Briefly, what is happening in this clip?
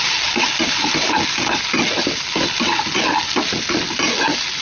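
Yardlong beans and potato pieces frying in mustard oil in a nonstick kadhai, sizzling steadily. A metal spatula scrapes and knocks against the pan as they are stirred.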